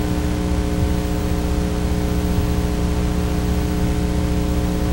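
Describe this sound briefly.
Steady electrical hum with an even background hiss, unchanging throughout; the motorcycles on screen are not heard.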